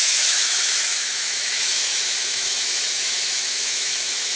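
Chicken pieces browning with garlic in hot oil in a stainless steel skillet, sizzling with a steady hiss. A little louder in the first second while they are stirred with a spatula.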